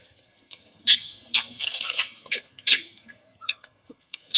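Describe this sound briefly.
Baby long-tailed macaque squealing in a series of short, sharp, high-pitched cries with gaps between them.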